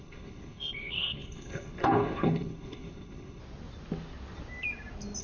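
A sharp metallic clunk from the metal keyboard case and PCB being handled on the table, about two seconds in, followed by a smaller knock. Birds chirp briefly in the background.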